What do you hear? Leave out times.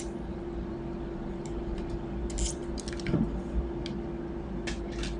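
Soldering iron working the terminals of a switch, with several short sizzling hisses of melting solder and flux.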